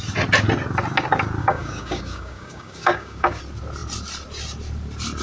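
Brush scrubbing lacquer onto a wooden stool's legs and rails, a dry scratchy rubbing with small ticks, then two sharp wood-on-wood knocks about three seconds in as the stool is tipped over.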